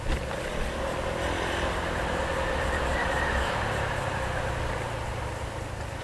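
A vehicle driving slowly along a street: steady engine and road noise with a faint whine, and a short knock under half a second in and another near the end.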